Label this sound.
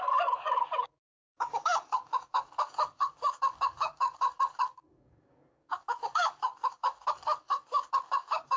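turkey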